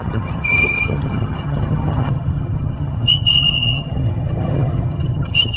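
A person whistling three short, level calling notes a couple of seconds apart, each opening with a quick upward slide; the second and third are a little higher than the first. These are whistles to call a lost African grey parrot.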